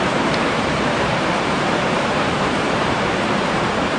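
Steady, even hiss of background noise, with no distinct events.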